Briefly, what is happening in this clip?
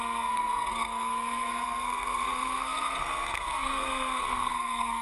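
2008 Yamaha R6's 600 cc inline-four engine running hard on track, its pitch rising and falling with throttle and gear changes.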